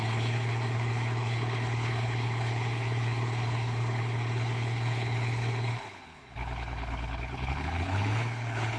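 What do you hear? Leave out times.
A bogged-down excavator's diesel engine running steadily.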